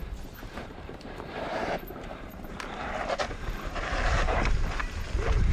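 Mountain bike ridden fast down a dirt trail: tyres rolling over dirt and rock, with irregular knocks and rattles from the bike. Wind rumble on the microphone builds over the last few seconds as speed picks up.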